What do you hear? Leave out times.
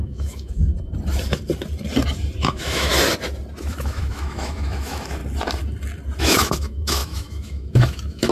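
Intermittent rustling, crinkling and scraping of a hiking shoe and its paper packing being handled in a cardboard box, with a few sharper rustles, over a steady low hum.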